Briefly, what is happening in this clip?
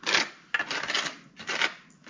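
A card being scraped back and forth over a plastic capsule-filler tray, pushing powder into the capsules.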